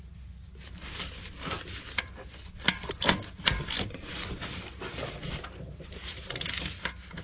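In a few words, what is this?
power tool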